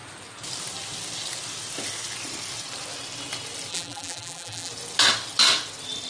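Chicken and chana dal curry sizzling in a pan while a spatula stirs it, a steady hiss. Near the end come two sharp knocks close together.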